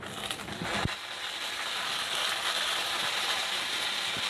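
Fresh mint leaves sizzling steadily in hot oil in a clay pot just after being tipped in, with a short knock about half a second in.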